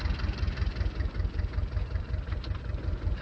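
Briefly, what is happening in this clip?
Tractor engine running as it pulls a seed drill across the field.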